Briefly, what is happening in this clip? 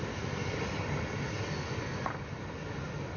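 A passing train's rail cars rolling by on the track, a dense rumble of wheels on rail with a few sharp clicks.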